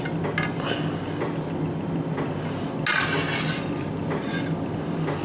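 A chef's knife blade tapping and scraping on a wooden cutting board as cut fish and onion slices are pushed together, with light scattered clicks and one louder scrape about two and a half seconds in.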